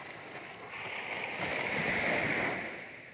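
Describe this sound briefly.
Small sea waves breaking and washing up a sandy beach in three surges.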